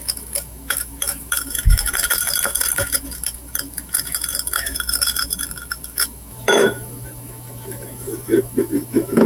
Sound effects > Objects / House appliances
Glass Scratching Sounds
Scratching a tall fancy (not a wine glass) glass cup sounds 0:00 Scratching the glass with my nails 0:07 I put the glass on my wooden tv stand 0:08 I rub the glass against my wooden tv stand 0:13 I rub the glass against a vase on my tv stand 0:17 Scratching the glass with my nails 0:23 ending the recording (sounds like a camera shot?) Original
scratching-glass, scratchingglass, glass-scratching